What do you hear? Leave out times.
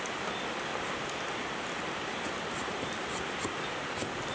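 Cleaver slicing lemongrass on a wooden chopping board.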